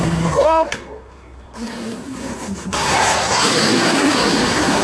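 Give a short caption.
A model airplane's motor and propeller humming steadily.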